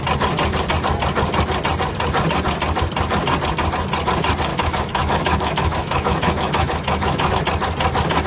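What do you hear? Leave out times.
Automatic radial component insertion machine running, a fast continuous clatter of its insertion head over a steady motor hum.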